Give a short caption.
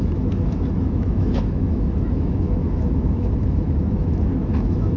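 Steady roar of an airliner's engines and rushing air, heard inside the cabin during the descent to land.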